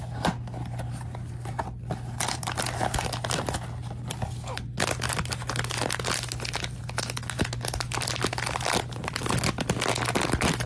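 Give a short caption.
Blind box packaging being torn open and crinkled by hand.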